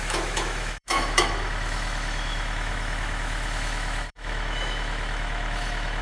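Farm tractor's diesel engine idling steadily, with a few sharp metal clinks from the three-point hitch pins and links in the first second and a half. The sound drops out briefly twice.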